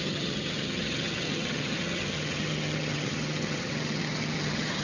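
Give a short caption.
Magirus Deutz supersport pulling truck's diesel engine running under heavy load as it drags a weight sled, its pitch holding nearly steady with a slight waver.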